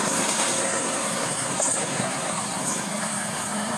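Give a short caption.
John Deere riding lawn mower engine running steadily while it tows a rider on a board over dirt and grass, with a few sharp clicks now and then.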